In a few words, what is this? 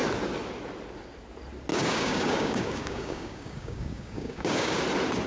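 fireworks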